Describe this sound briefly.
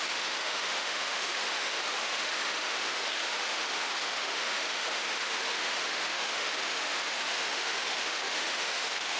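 Steady, even hiss of rainforest ambience, with a few short crackles of footsteps on dry leaf litter.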